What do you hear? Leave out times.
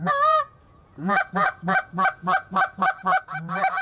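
Canada goose honks: one call, a short pause.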